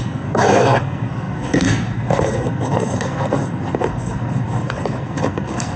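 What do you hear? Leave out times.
Hands handling a cardboard model-kit box and its packaging: cardboard rubbing and sliding, with scattered sharp taps and knocks. The handling gets busier.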